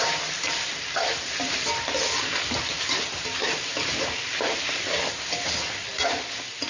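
Mutton chunks sizzling in oil and masala in a heavy-bottomed kadai while a steel ladle stirs and scrapes them, the ladle clinking against the pan about once a second over the steady hiss of frying.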